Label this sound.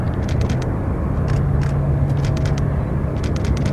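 jet engine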